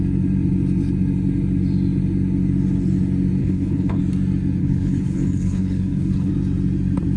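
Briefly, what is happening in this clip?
Engine idling steadily, a low even hum.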